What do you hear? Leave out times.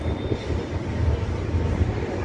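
Steady low outdoor rumble of riverside city background, with no distinct events.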